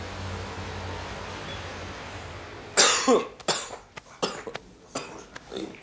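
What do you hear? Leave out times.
A low steady hum.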